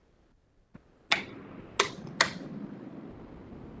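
Three sharp clicks, like those of a computer mouse or keyboard: one, then two close together about half a second later. With the first click a faint steady hiss of an open microphone begins.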